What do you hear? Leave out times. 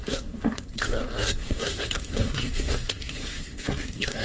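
Close-miked eating: a person chewing, with a steady, irregular run of crisp crunches and mouth clicks.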